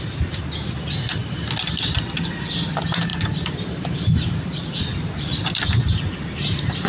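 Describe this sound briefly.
Irregular light metallic clicks and taps of hand tools on the valve train of an Isuzu 4BE1 engine while its valve clearances are being set with a feeler gauge.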